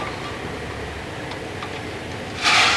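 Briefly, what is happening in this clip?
Irregular clicks, taps and short scraping rustles of a hot-wire foam cutter's wire being drawn along plywood rib templates through a foam block to cut a wing core.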